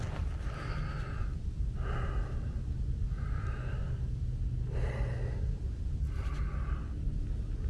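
A person breathing heavily and regularly, one breath about every second and a half, over a steady low rumble of wind on the microphone.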